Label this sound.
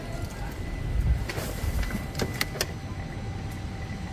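car ignition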